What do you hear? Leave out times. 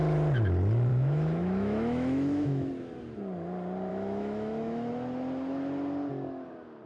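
A car engine accelerating hard through the gears.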